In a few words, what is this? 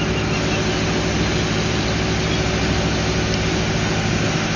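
engine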